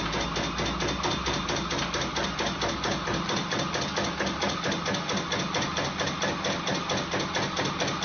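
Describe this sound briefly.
Home-built crank-and-linkage mechanism driven by a battery-powered electric motor, running with a fast, even, rhythmic clatter of knocks.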